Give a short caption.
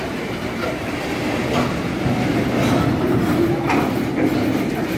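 Freight train of BTPN bogie tank wagons rolling past close by: a steady rumble of steel wheels on rail with clicks from the rail joints.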